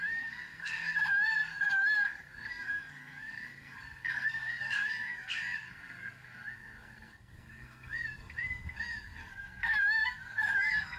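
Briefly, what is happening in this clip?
Chorus of animal calls: many short, arching calls repeated over and over, with louder clusters of calls at a few points.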